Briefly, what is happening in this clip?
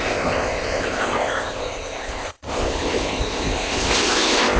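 Small waves washing on a shallow beach, with wind buffeting the microphone.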